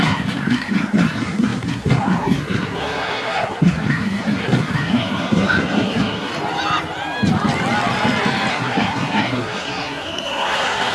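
Live pitch-side sound of a football match: players shouting and calling to one another, over a low rumble that comes in and out in stretches of a few seconds, with scattered sharp knocks.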